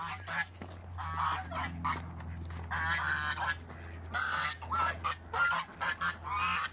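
A flock of domestic geese honking repeatedly, many short calls overlapping one after another, loud enough to drown out talk.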